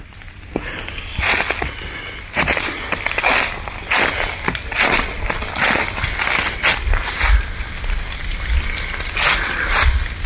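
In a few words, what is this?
footsteps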